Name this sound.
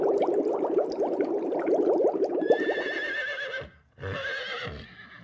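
horse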